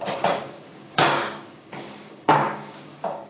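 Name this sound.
file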